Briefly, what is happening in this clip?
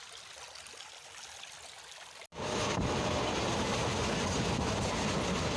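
A quiet, steady rush of flowing river water.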